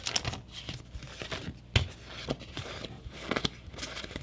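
Foil Pokémon booster-pack wrapper crinkling and trading cards being handled and slid against each other, a run of irregular rustles and sharp snaps.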